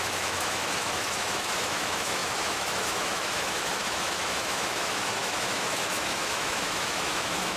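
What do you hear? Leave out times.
Steady rain falling on leaves, with scattered individual drops ticking.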